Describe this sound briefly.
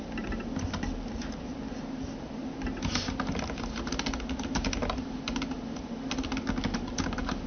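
Typing on a computer keyboard: irregular runs of quick key clicks with short pauses between them, over a faint steady hum.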